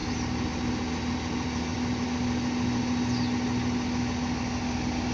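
Diesel railcar idling at the platform with its doors shut: a steady engine hum with a strong low tone. Small birds chirp faintly a few times over it.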